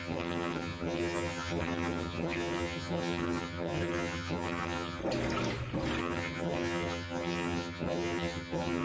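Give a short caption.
Whirlpool WTW4816 top-load washing machine agitating a load in the wash, with its motor humming and the wash plate stroking back and forth in a steady, even rhythm while the water and clothes slosh in the tub.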